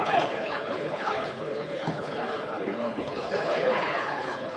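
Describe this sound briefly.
Several voices calling out and talking at a football match, overlapping.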